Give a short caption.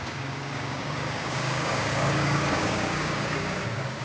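A motor vehicle passing: a steady low engine hum.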